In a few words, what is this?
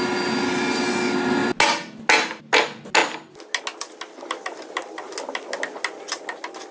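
table saw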